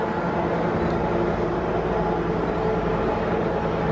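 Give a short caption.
Freight train of empty flat stake wagons rolling past, wheels clattering on the rails.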